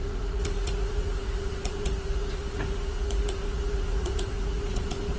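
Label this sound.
computer mouse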